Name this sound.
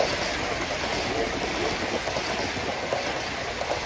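model steam train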